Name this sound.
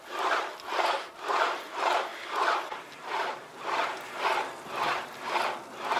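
breathing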